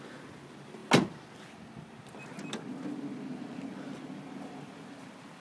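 A sharp click about half a second in, then a steady electric motor hum for about three seconds from the Nissan Elgrand E51's power sliding side door as it runs.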